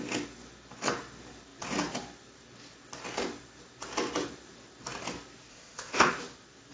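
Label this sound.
scissors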